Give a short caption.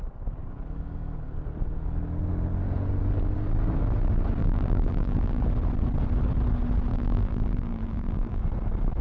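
Honda CBR125R's single-cylinder engine under way, heavily covered by wind noise on the camera microphone at road speed.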